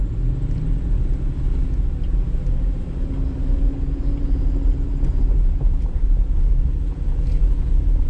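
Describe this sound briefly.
2019 Jeep Wrangler JL driving slowly along a dirt trail: a steady low rumble of engine and tyres, the engine note swelling a little now and then.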